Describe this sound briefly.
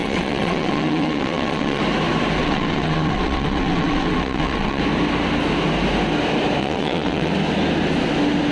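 Underground metro platform noise: a Delhi Metro train standing at the platform, its electrical and ventilation hum coming and going over a steady wash of station noise.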